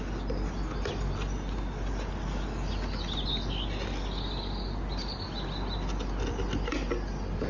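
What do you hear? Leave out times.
Birds chirping faintly in the background over a steady low hum, with occasional taps and clicks as a perfume bottle is handled and lifted out of its cardboard box.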